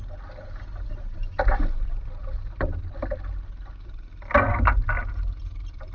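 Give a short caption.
Sea water slapping and splashing against the hull and outriggers of a small drifting outrigger boat in irregular surges, over a steady low wind rumble.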